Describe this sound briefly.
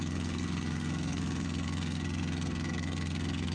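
Small diesel engine swapped into a Sears Suburban 12 hydrostatic garden tractor, running steadily at raised throttle while the tractor drives.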